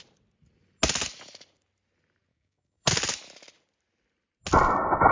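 AR-15-style rifle firing three short bursts of automatic fire, each ending in a quick echoing tail, about a second and a half apart. Near the end, a dense, continuous, muffled din takes over.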